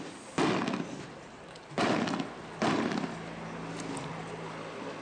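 Festival firework rockets bursting overhead: four loud bangs over about three seconds, each trailing off in a brief echo.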